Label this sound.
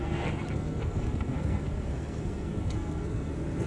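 outboard motor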